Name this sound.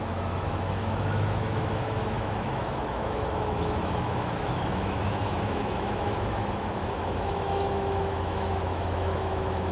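vehicle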